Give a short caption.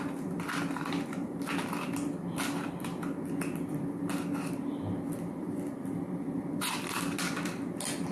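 Scissors snipping through a rolled paper tube in a series of short, separate cuts.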